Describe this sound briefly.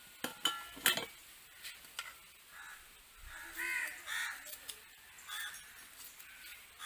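Clinks of garlic cloves and peppercorns dropped into a brass mortar.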